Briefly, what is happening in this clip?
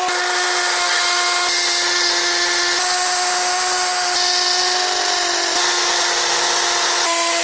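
Cordless drill boring holes for wall plugs into a masonry wall, its motor running at a steady pitch.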